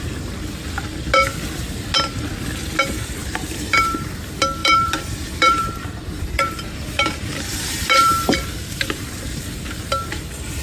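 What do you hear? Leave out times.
Chicken frying in a pan with a steady sizzle while a metal spoon stirs it, striking the pan in a string of sharp clinks that each ring briefly.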